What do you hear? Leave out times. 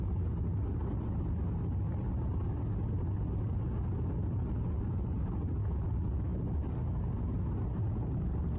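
Steady low rumble of road, tyre and engine noise heard inside a car cabin while driving on a highway.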